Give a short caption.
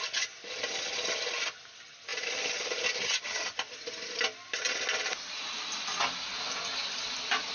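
Knife scraping electrolysis sludge off a rusty axe head in short, quick strokes.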